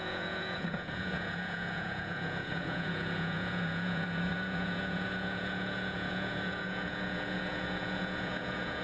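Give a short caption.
Chevrolet Camaro Cup race car's ZZ4 small-block V8 running at fairly steady revs, heard from inside the stripped cabin.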